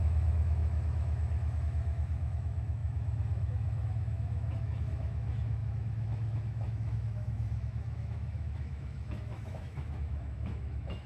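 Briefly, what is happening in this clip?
Diesel locomotive pulling out with a passenger train.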